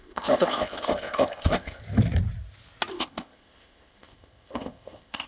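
Water poured and splashing for about two seconds, followed by a few sharp knocks from a jug and kettle being handled.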